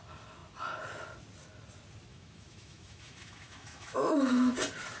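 A woman's short wordless cry with a falling pitch about four seconds in, as she peels a charcoal peel-off mask from her face; the mask peeling hurts.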